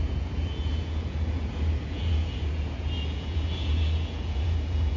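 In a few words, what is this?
train horn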